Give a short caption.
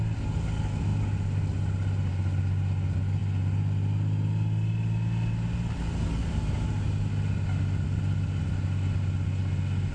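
Nissan 300ZX (Z32) V6 engine, heard from inside the cabin, pulling up through the gears: its pitch climbs, drops at each shift and climbs again, several times over.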